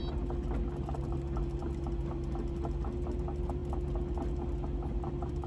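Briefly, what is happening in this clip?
Kubota KX080 excavator's diesel engine running steadily, with a constant whine over the engine note.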